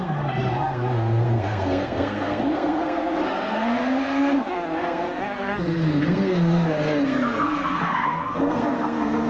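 Two-litre rally kit cars racing flat out, their engines revving hard. The pitch repeatedly climbs and drops as they change gear and brake for corners, over a steady rush of tyre and road noise.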